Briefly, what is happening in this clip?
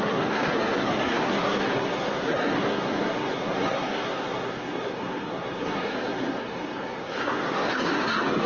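Ocean surf: waves breaking and washing in.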